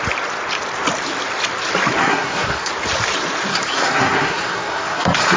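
Solo canoe being paddled in a fast, swollen river current: paddle strokes dipping and splashing at an uneven pace over a steady rush of water. A louder sudden hit about four and a half seconds in.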